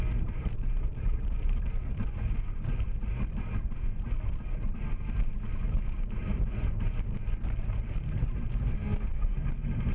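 A car's engine and road noise heard from inside the cabin while driving: a steady low drone.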